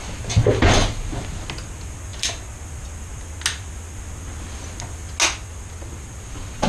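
Small objects handled on a desk: a louder scuffing knock about half a second in, then three sharp, separate clicks a second or more apart and a fainter one near the end.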